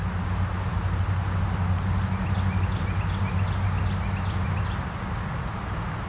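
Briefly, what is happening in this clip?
Steady outdoor background noise, a low rumble with hiss above it.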